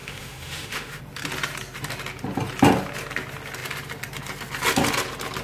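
Baking paper rustling as it is slowly peeled off the bottom of a warm chocolate sponge cake, with brief louder rustles about two and a half and four and a half seconds in.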